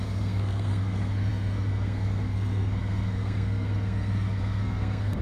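Motorboat engine running steadily under way, a loud constant low hum with water and wind noise over it, heard from on board. Near the end the hum's tone changes abruptly.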